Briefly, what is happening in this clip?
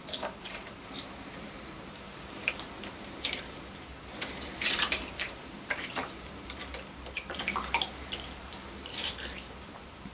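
Clear liquid poured from a plastic bottle over rusty steel files in a plastic tray.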